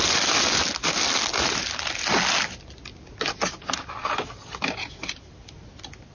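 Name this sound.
plastic bag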